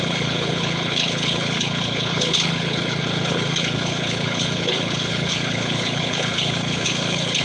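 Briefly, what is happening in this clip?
Gravely 5640 walk-behind tractor's 12 hp Kohler engine running steadily under load while its stump-grinder wheel cuts into a tree stump, with occasional sharp knocks from the cutter teeth and flying chips.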